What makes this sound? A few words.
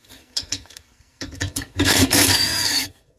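cordless driver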